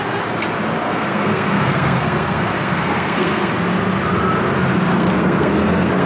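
A road vehicle's engine running and growing steadily louder over several seconds, as if approaching, mixed with outdoor street noise.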